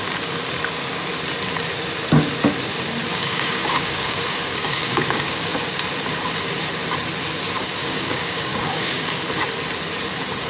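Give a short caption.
Chopped onions and diced pig heart sizzling in a nonstick frying pan as a plastic spatula stirs them: a steady frying hiss.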